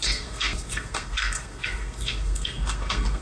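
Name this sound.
monkey eating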